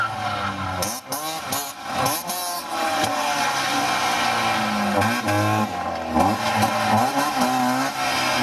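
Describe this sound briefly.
Trabant rally cars racing past one after another, their small engines revving up and falling back in pitch again and again as they change gear, with sudden jumps from one pass to the next.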